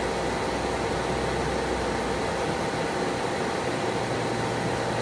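Steady hiss with a faint low hum. The hum shifts higher about three and a half seconds in.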